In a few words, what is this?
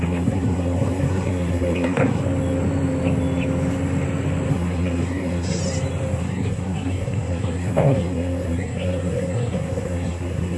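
motor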